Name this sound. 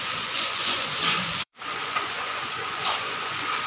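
rustling and scrubbing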